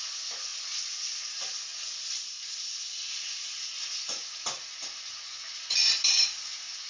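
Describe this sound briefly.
Food frying in a pan with a steady sizzle, broken by sharp clatters of cookware.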